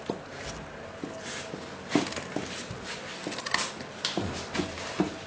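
A dog chewing and crunching a raw cabbage head: a string of irregular short crunches.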